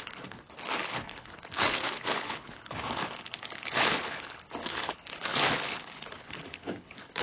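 Plastic packs of latex balloons crinkling and rustling in irregular bursts as they are handled and pulled off pushpins in a wall.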